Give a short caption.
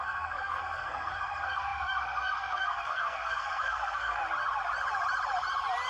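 Several emergency-vehicle sirens from a convoy of fire engines and a command SUV, sounding together in overlapping wails and fast yelps that grow louder as they approach.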